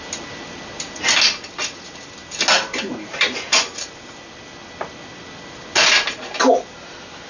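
Metal clinks and knocks of a bottom bracket removal tool and wrench working on a bicycle's bottom bracket, trying to loosen a reverse-threaded bottom bracket. A handful of separate clinks, the loudest about five and a half seconds in.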